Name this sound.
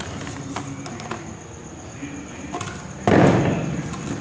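wooden table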